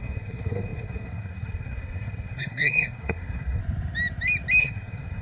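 Bird giving short, shrill, rising-and-falling call notes in two quick runs of about three notes, one a little under three seconds in and one near the end, over a steady low rumble.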